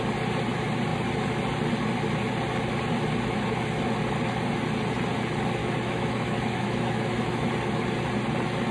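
Old Cuisinart food processor motor running steadily at full speed, its blade chopping a packed bowl of sofrito (cilantro, garlic, onion, peppers) down to a fine paste. The motor cuts off abruptly at the end.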